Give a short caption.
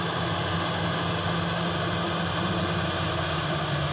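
Crawler bulldozer's diesel engine running steadily under load as it pushes soil, with a steady high whine over the engine.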